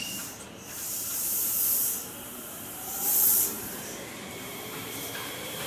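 Odakyu commuter electric train at a platform: two bursts of compressed-air hiss, then the motors' whine beginning to rise as the train starts to pull away near the end.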